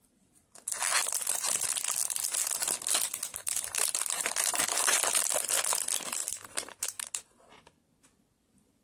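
Thin metallic foil pouch crinkling and tearing open by hand: a dense crackle starts about a second in and thins out to a few scattered crinkles after about six seconds.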